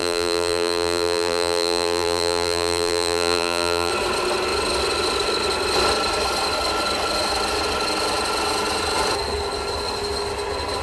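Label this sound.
grinder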